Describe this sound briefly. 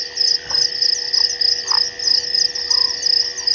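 Night chorus of insects and frogs.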